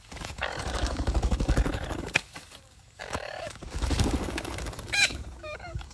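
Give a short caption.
Green parakeets squawking in harsh, irregular bursts.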